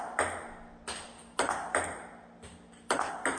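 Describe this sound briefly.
Table tennis ball clicking off the table and a paddle's rubber in repeated backhand flicks.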